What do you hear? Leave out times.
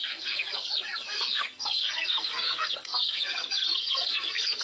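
Flock of native chickens feeding: constant high-pitched peeping of many chicks mixed with hens clucking.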